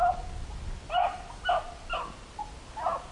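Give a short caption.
Beagles baying on a rabbit's trail: a quick run of short, pitched hound barks that comes in waves, with several voices overlapping.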